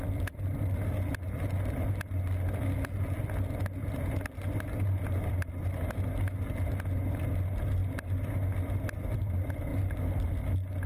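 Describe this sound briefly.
Steady rumble of road vibration and wind picked up through a seat-post-mounted GoPro Hero 2 in its housing, with bicycle tyres on wet pavement and many small clicks and knocks from bumps and raindrops.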